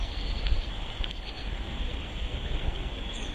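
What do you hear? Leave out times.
Small songbirds calling with thin, very high notes.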